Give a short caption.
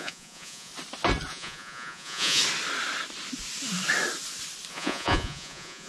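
Shovel working a heap of loose chopped straw.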